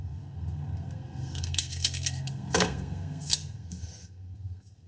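Plastic felt-tip markers being handled and set down on a paper sheet: a few sharp clicks and taps, the strongest near the middle, over a low steady rumble and faint rustling.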